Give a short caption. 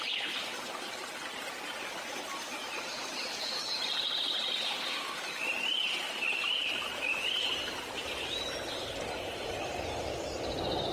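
Small birds singing and chirping.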